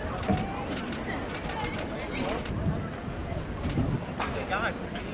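People talking nearby in short snatches over a steady low rumble, with a few light clicks.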